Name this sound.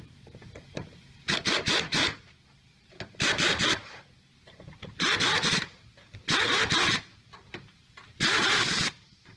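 air tool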